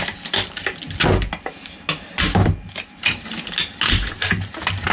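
Quick, irregular clicks and knocks from hands working on the plastic-framed 18650 cell modules of an opened e-bike battery pack.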